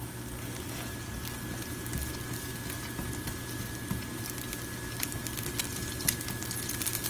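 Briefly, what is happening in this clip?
Oil sizzling steadily in a nonstick frying pan on an electric cooktop as it heats.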